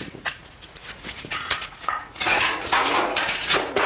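Metal tools and parts being handled, clinking and clattering in a scatter of sharp clicks that gets busier about two and a half seconds in.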